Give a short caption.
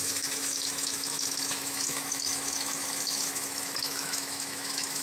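A steady crackling hiss, like food sizzling in hot oil or running water, over a steady low hum.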